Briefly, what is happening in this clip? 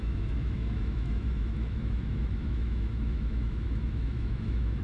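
Steady cabin noise inside a Boeing 737-800 airliner: an even, deep rumble with faint steady tones above it.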